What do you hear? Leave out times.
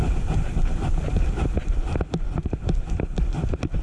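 Low rumbling and rubbing of a camera strapped to a walking dog's back.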